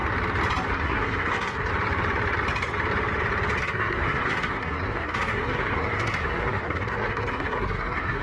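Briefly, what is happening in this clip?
Bare tractor diesel engine running on the shop floor with a steady clatter.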